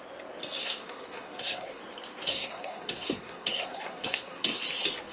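Fork scraping and clinking against stainless steel plates in short, irregular strokes about once a second while noodles are eaten.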